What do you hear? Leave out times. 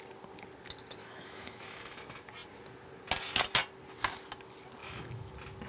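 Hands handling a MacBook Air logic board and its aluminium case on a workbench: a few light clicks and taps as the board is lifted out.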